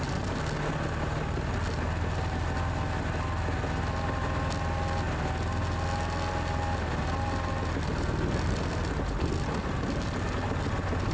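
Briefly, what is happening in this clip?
Argo amphibious ATV engine running steadily as the vehicle drives over shore ice.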